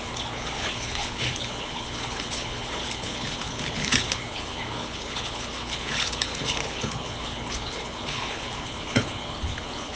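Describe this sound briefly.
Water running and splashing at a kitchen sink, under scattered sharp knocks and scrapes of a knife on a plastic cutting board while a red sea bream is filleted.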